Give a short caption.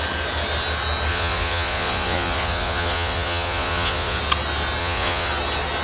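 A steady low electrical buzz and hum, with a few faint clicks.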